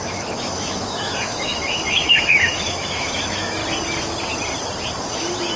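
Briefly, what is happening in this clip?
Short bursts of rapid bird call notes, about five of them spread through, over a steady high-pitched drone of insects.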